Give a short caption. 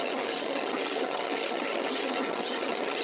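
Steam-hauled train on the move, heard from an open carriage window behind LMS Black Five 4-6-0 45428: a steady rush of wheels on rail and passing air.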